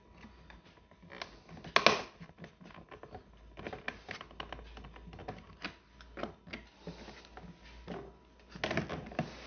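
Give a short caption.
Plastic locker-box cabinet panels and clips being handled and pressed together: a run of light plastic clicks and knocks.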